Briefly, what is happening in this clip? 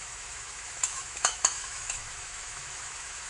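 Sliced chicken sizzling steadily in a frying pan.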